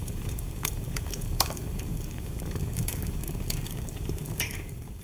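Campfire crackling: irregular pops and snaps over a steady low rumble, fading away near the end.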